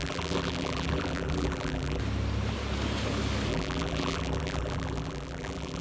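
Steady wash of sea surf and wind, with a low rumble underneath.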